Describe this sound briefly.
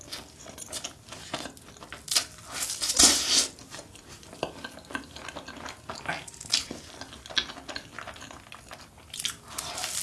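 Close-miked eating: biting into and chewing large custard-filled cream puffs topped with Nutella chocolate. Short mouth sounds come irregularly.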